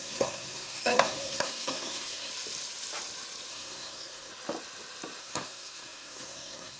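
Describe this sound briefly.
Chunks of beef sizzling steadily as they sear in hot butter and oil in a pot.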